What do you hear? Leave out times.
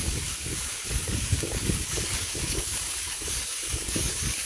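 Wind buffeting the microphone in gusts, an irregular low rumble that swells and drops, over a steady high hiss.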